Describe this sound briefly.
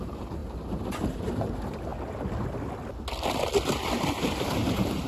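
Canoe hull moving over ice and water.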